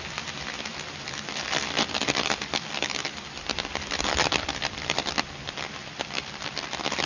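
Heavy rain falling: a steady hiss with a dense patter of close drops that swells louder a few times.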